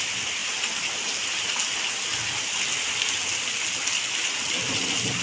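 Very heavy rain mixed with hail pouring onto a flooded concrete courtyard: a steady, even hiss of drops and hailstones hitting standing water.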